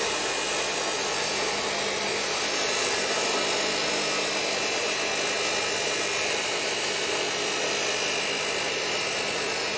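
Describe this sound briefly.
Harbor Freight Hercules 15-amp cut-off saw grinding steadily through thick steel angle, its abrasive wheel and motor running under load.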